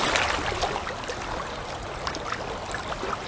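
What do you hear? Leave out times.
Water lapping with wind.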